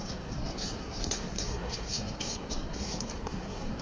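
Alligator-clip test leads being handled on a workbench: faint scratching and light ticks, with one sharper click about a second in.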